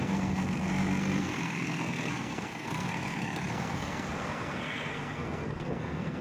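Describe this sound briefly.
A JCB 3DX backhoe loader's Kirloskar diesel engine runs steadily under load as the front bucket pushes and spreads loose crushed stone, with a rough grinding of rock over the engine note.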